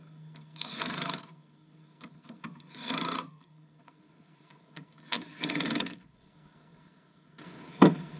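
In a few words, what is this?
cordless drill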